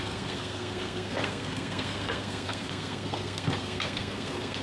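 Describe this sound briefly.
Steady rain falling on the steel roof of a boat's cabin, a continuous hiss.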